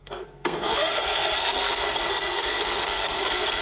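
Kohler Magnum 16 engine of a Wheel Horse garden tractor cranking on its electric starter, turned over by jumping the solenoid with a screwdriver. After a short crackle, the starter cranks steadily from just over half a second in, and the engine does not fire because there is no spark.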